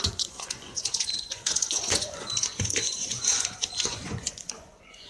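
Cardboard and plastic packaging being torn open by hand: irregular crinkling and rustling with sharp little clicks and rips, dying down near the end.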